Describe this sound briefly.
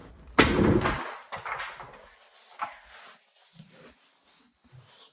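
Handling noises of a car seat being stripped: the cloth cover and foam rustle and scrape as the cover is pulled off the backrest, with a few short sharp clicks or knocks.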